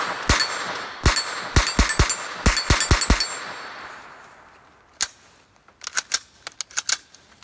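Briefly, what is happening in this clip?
AR-15 pistol with a CMMG .22 LR conversion kit firing .22 LR rounds semi-automatically.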